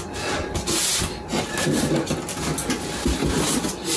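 Handling noise from fitting the bust's arm and jacket sleeve: fabric rustling and a few light knocks, the sharpest two close together about three seconds in.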